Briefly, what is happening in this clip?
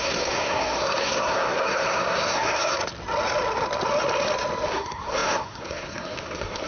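RC4WD Trail Finder 2 scale crawler's electric motor and gearbox whining as it drives over loose slate, in stretches that start and stop.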